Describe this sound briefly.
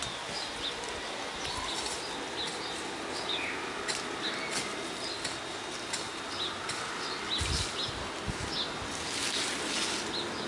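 Small birds chirping in short, high, scattered calls throughout. Close by, a flat wooden stick scrapes and knocks in dry garden soil around a plastic nursery pot.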